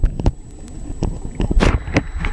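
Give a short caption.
Underwater sound picked up by a submerged camera: a low rumble of moving water, broken by many sharp, irregular clicks and knocks as swimmers move.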